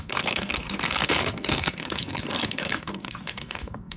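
Foil-printed plastic blind-box bag crinkling and tearing open as the figure is pulled out, a dense run of irregular crackles that is busiest about a second in.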